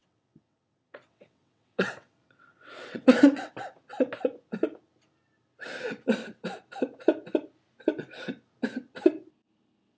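A man coughing into his arm, a long run of harsh coughs in two bouts with a short break between them.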